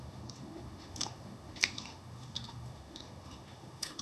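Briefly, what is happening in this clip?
Close-up chewing of a bite of sauce-coated fried Korean rice cake: soft, wet chewing with a few faint sharp crunches scattered through it.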